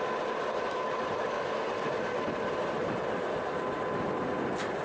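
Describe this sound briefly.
Class 234 diesel locomotive rolling slowly at walking pace.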